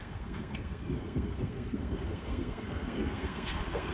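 Cars driving slowly past on a parking deck: a steady low engine and tyre rumble.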